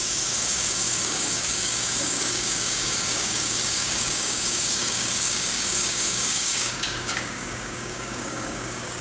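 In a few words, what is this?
cutting torch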